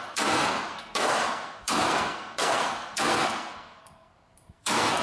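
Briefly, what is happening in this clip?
A 9 mm Springfield Armory Hellcat pistol firing a long string of shots on an indoor range. The first few shots are spaced out.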